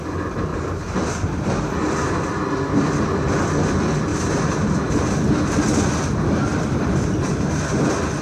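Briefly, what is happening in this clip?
E1 tram with a C3 trailer running along the track: a steady rumble of wheels on rail and the cars' running gear.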